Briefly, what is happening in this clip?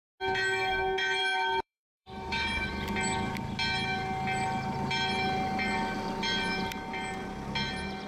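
Church bell rung by hand with a rope, swinging and striking again and again with a long ringing tone between strokes.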